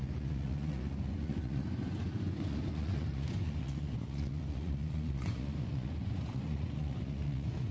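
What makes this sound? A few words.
motorcycle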